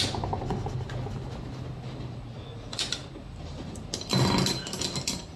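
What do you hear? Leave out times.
Small clicks and taps of makeup tools being handled.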